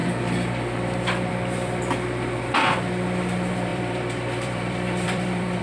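Hamilton Beach microwave oven running with a steady low hum. A sharp knock a little under three seconds in is the loudest sound, and there are a few fainter clicks.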